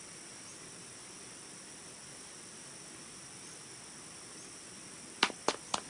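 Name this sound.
insects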